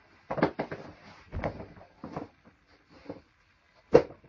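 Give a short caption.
Scattered bumps, knocks and rustling from someone moving about a small room.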